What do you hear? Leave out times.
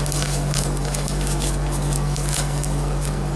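Paper being handled, folded and creased by hand.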